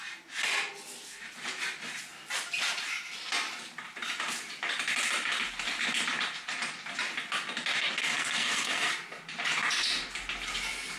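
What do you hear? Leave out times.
Hands and tools working at a mountain bike's front wheel and brake.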